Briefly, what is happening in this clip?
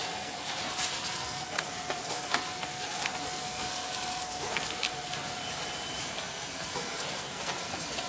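Automatic capsule filling and packing machinery running: a steady mechanical noise with a constant whine, and scattered light clicks and clatters from the moving parts.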